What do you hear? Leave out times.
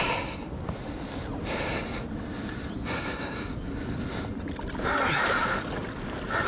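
Fight with a hooked catfish close to the boat: several short, loud rushes of sound from the fish swirling and splashing at the surface and the angler's heavy breaths.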